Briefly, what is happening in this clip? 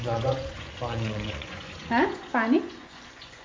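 Soya chaap pieces shallow-frying in hot oil in a small pan, a steady sizzle.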